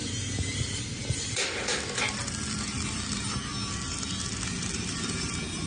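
A few sharp metal knocks, about a second in and twice more just after, over steady workshop noise with a low hum.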